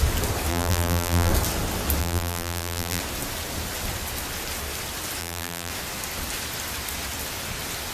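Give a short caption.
Steady rain.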